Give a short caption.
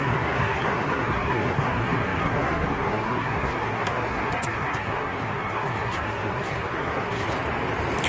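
Steady outdoor background noise with a few faint clicks and rubs from gloved hands handling the rubber boots of a float switch plug connector.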